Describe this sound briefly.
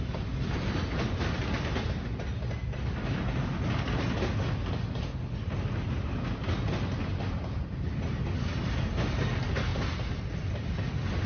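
Double-stack intermodal container train rolling past at close range.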